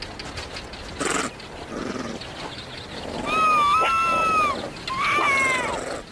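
Cape fox calling: two drawn-out, high, slightly wavering calls about a second long each, the second a little shorter. A brief scratchy noise comes about half a second in.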